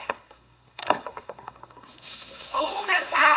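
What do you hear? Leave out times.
Five sharp knocks on a wooden cutting board as onion chunks are handled.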